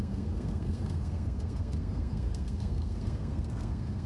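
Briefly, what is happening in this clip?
Airbus A320 cabin noise through landing: a steady rush of airflow and engines.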